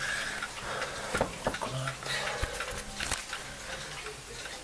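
Several mechanical clocks ticking at once, their ticks falling out of step with each other.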